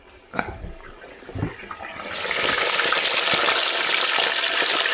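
Pieces of whole fish, head included, frying in hot oil in a pan. After two knocks near the start, a loud, steady sizzle swells in about two seconds in and holds.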